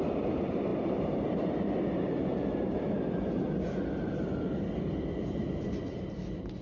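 Metro train running, heard from inside the car: a steady rumble of wheels and motors with a faint whine that slowly falls in pitch. The sound grows gradually quieter and cuts off abruptly near the end.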